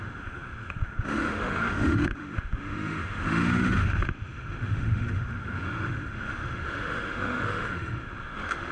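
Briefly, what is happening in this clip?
Suzuki RMX450Z single-cylinder four-stroke dirt bike engine under hard acceleration, its pitch climbing and dropping back again and again as the rider works through the gears. Scattered clatter from the bike over rough ground.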